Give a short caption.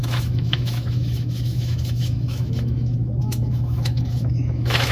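Room tone dominated by a steady low hum, with a few faint scratches and rustles of paper and pen handling at a counter.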